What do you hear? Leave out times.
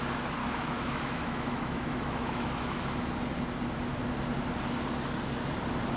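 Steady highway traffic: cars and trucks passing at speed on a multi-lane interstate, heard from above, with a constant low hum underneath and a few faint swells as vehicles go by.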